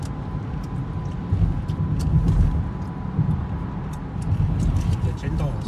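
Car cabin road noise at highway speed: a steady low rumble of tyres and engine, with a faint steady high tone and scattered light clicks.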